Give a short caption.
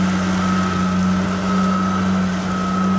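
Caterpillar IT38G wheel loader's diesel engine running and revving up and down several times as the machine works.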